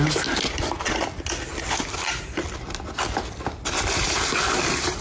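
A small cardboard box being opened by hand: irregular clicks and scrapes of the flaps and box, then wrapping paper rustling inside as the part is pulled out.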